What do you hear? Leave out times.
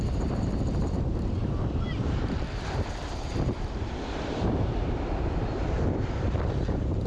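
Wind buffeting the microphone, a loud, steady rumbling hiss with constant flutter.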